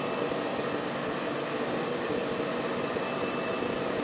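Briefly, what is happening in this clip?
Stand-mounted pet hair dryer running steadily, blowing a constant rush of air with a hum in it, used to dry a poodle's coat.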